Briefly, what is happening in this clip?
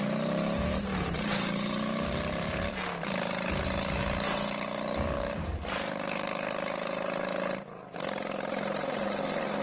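Engines revving, their pitch rising and falling in several runs.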